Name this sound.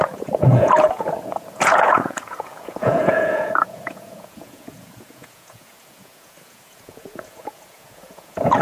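water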